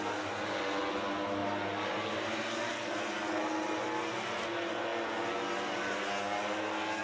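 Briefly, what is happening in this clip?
MotoGP racing motorcycles passing one after another at speed, several engine notes overlapping and rising and falling in pitch as they go by.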